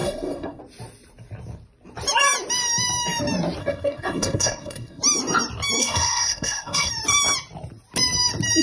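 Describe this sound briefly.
Rubber squeaky toy elephant squeaking again and again as a French bulldog puppy bites and chews it. The short rising-and-falling squeaks come in runs, with rougher low noises from the dog between them.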